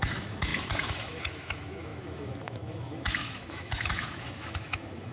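Fireworks going off: about ten sharp, irregularly spaced bangs and cracks as comets shoot up from the launch site.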